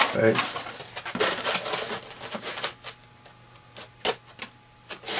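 A foam RC wing being handled on a workbench: a cluster of light clicks and rubs in the middle, then a few single clicks, after a short spoken word.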